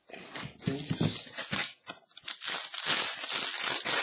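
Plastic wrapper of a trading-card pack crinkling as hands work it open, with cards rustling in the fingers. The crinkling is light at first and gets loud in the second half.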